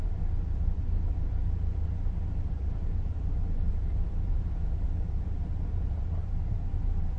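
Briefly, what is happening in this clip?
Steady low drone of the Sunflower ferry's engines, heard inside the ship while it cruises at about 20 knots.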